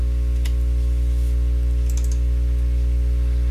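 Steady low electrical hum in the recording, with a few scattered computer keyboard and mouse clicks on top.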